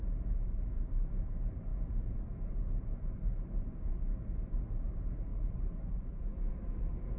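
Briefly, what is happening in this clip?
Steady low rumble and hum of a large car ferry's machinery, heard inside the passenger accommodation.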